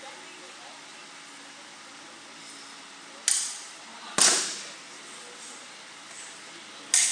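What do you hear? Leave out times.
Stage-combat sword and shield strikes: about nine sharp clashes.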